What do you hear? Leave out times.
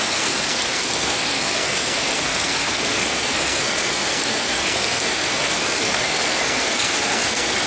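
Heavy rain pouring down in a storm, a dense steady hiss.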